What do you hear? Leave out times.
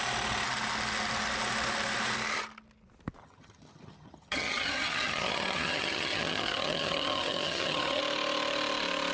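Loud, steady running of powered machinery, such as an engine or a heavy power tool, broken by three sudden short gaps where it cuts off and starts again with a slightly different pitch.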